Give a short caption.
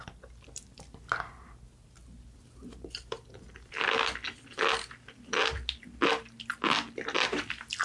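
Sea grapes (umibudo seaweed) being chewed.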